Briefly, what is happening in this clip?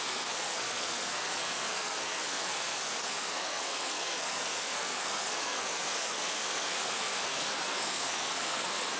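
Mountain stream water rushing down small waterfalls and over rocks: a steady, unbroken roar of falling water.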